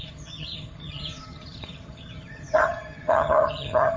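A dog barking: four short, sharp barks in the second half. Under them a bird's high chirps repeat about three times a second.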